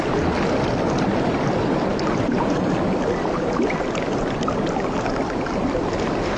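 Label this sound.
surf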